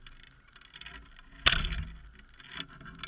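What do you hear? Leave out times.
Irregular muffled knocks and clicks, heard through a GoPro's waterproof housing underwater, as the halibut spreader rig it is mounted on moves and bumps.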